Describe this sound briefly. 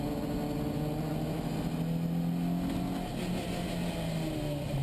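Ford Fiesta race car's four-cylinder engine heard loud from inside the cabin, pulling through the gears.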